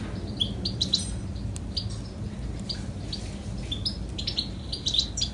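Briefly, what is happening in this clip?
Himalayan (grey-crowned) goldfinch singing.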